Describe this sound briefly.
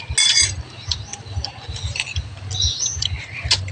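Metal spoons and forks clinking and scraping on ceramic plates and bowls as people eat, in scattered irregular clicks.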